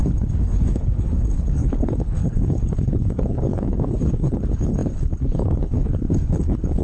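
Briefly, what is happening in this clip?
Wind buffeting the camera's microphone, loud and gusty, with most of its noise low down.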